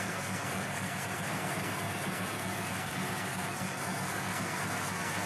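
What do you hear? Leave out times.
1968 Plymouth Road Runner's V8 idling steadily.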